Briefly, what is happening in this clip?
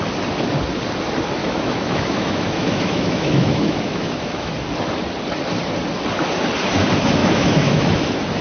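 Sea waves breaking and washing around large shoreline boulders.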